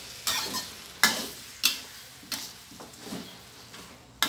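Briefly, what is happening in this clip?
Glass noodles stir-frying in a steel wok.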